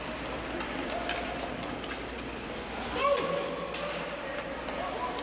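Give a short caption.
Ice hockey game sound in an arena: spectators' voices calling out and chatting, with sharp knocks of sticks and puck against the ice and boards.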